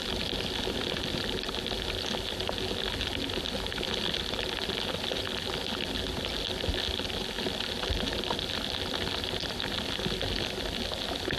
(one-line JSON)
{"title": "Lithuania, Utena, on the ice", "date": "2012-01-17 15:15:00", "description": "contact microphone placed upon a edge of first ice in the river", "latitude": "55.50", "longitude": "25.54", "altitude": "142", "timezone": "Europe/Vilnius"}